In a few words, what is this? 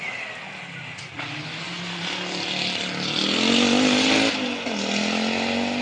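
rally car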